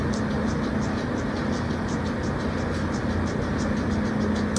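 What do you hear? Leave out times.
A guinea pig chewing food.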